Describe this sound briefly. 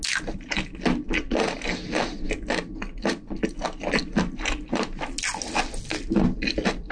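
Close-miked crunching and chewing of crispy fried chicken: dense, irregular sharp crunches as the batter is bitten and chewed.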